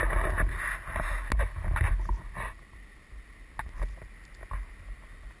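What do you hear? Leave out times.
Wind buffeting an action camera's microphone in uneven gusts.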